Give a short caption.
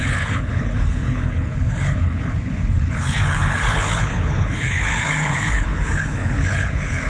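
Quad bike (ATV) engines running and revving as the quads circle on sand inside a concrete cooling tower. A steady low engine rumble runs underneath, with repeated swells of louder, rougher engine noise as the throttle is opened.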